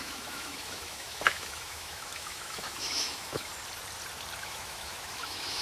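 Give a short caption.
Small woodland stream trickling steadily over rocks and through fallen branches.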